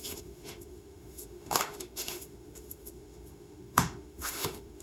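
Playing cards being handled as a card is drawn from the deck: a soft rustle, then a sharp click about four seconds in and a couple of lighter ticks just after, over a quiet room.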